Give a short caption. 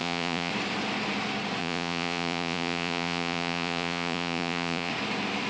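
HO scale model freight train running on the track: a steady whir and hiss of the cars' wheels rolling on the rails and the locomotive's small electric motor, with a faint hum underneath.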